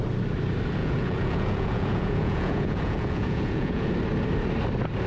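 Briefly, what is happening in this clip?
Snowmobile engine running at a steady cruising speed while the sled travels along a groomed trail, with wind buffeting the microphone.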